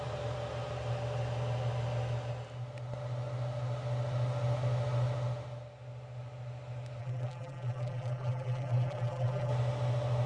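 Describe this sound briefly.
A motor-driven fan running with a steady whir, a low hum and one steady mid-pitched tone.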